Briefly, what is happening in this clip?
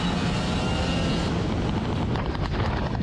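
Motorcycle engines running on the move, their pitch rising and falling with the throttle, under a steady rush of road and wind noise.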